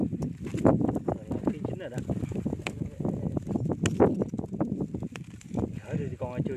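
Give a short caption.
People talking in Vietnamese almost throughout, with scattered small sharp clicks among the talk.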